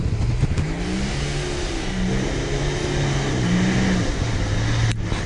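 Nissan Safari 4WD's engine revving up and down as it comes closer. Its note settles lower and steadier about two-thirds of the way through.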